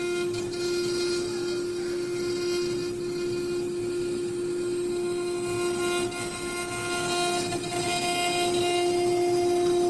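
CNC router spindle running at high speed with a steady whine while its bit cuts into a wooden cylinder turning in the rotary axis, a rough cutting noise under the whine. It gets louder from about eight and a half seconds in.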